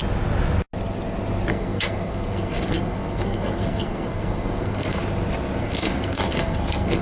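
Scattered sharp crackles and crunches of crisp toasted bread-crust sticks as they are pulled from a glass jar and eaten, busiest in the second half.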